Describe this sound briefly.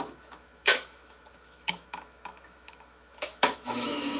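Sharp metallic clicks and knocks as a chuck key tightens a small aluminum part in a metal lathe's chuck.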